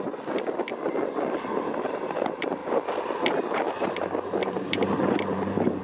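Beechcraft Super King Air 200's twin turboprop engines at take-off power on the take-off run, a steady low propeller drone that grows plainer about halfway through as the nose lifts. Wind buffets the microphone.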